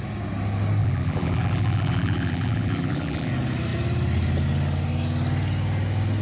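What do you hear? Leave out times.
Red Dragon monster truck's engine running as it drives, the engine note swelling and easing with the throttle.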